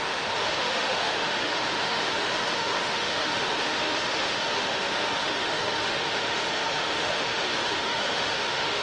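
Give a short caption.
Motorised hoists running steadily as they lift a lighting truss.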